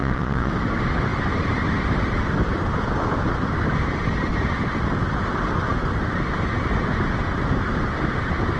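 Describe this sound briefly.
Wind rushing steadily over the camera microphone during tandem paraglider flight: a loud, even rush with no let-up.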